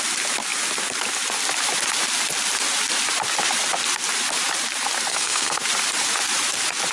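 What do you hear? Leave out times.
Heavy rain falling on a plastic tarp and surrounding leaves: a steady hiss dotted with many sharp drop strikes.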